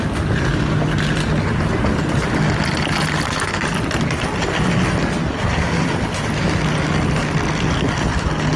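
Street traffic noise: vehicle engines running with a steady low hum, swelling to a louder rush about two and a half to three and a half seconds in.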